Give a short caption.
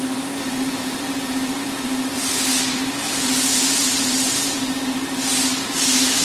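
Mitsubishi FX10 wire-cut EDM machine running.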